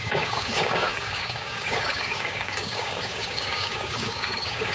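Wet mud and shallow water squelching and trickling as a crocodile shifts in a muddy pool: a steady soft wash with a couple of small wet slaps about half a second and half a second in.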